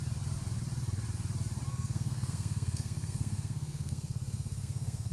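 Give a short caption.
A small engine running steadily at idle, a low, even, rapid throb.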